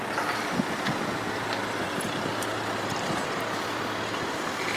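Steady low hum under wind noise on the microphone, with a few faint clicks about a second in and again near the end.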